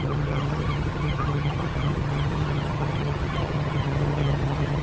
Soundscapes > Urban
BOATMotr Motor boats in the bay with seagulls, evening at the tip of Långö, Karlskrona, Sweden
Recorded 20:48 19/07/25 On the island of Långö, where you can hear seagulls flocking around small islands in the bay of the town. Several motor boats cruise around this evening, sometimes passing in front of the microphone. Once a person with their dog walks past, some bicyclists, and splashing from a moored boat. At times distant motor bikes from the town are heard. Zoom H5 recorder, track length cut otherwise unedited.
Bay, Boats, Cruising, Evening, Field-Recording, Island, Karlskrona, Motor, Passing, Rumble, Sea, Seagulls, Seaside, Sweden, Town, Traffic, Wailing, Water